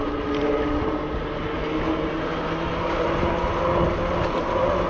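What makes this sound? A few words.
e-bike motor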